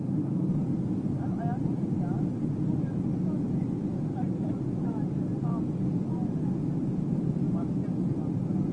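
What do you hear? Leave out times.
Steady low rumble of engine and airflow noise inside a Boeing 737 jet's passenger cabin during descent, with faint voices in the background.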